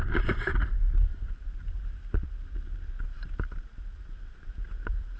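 Dog sled moving along a snowy trail: wind rumbling on the microphone over a steady hiss of the runners on snow, with a burst of clattering in the first second and three sharp knocks as the sled jolts.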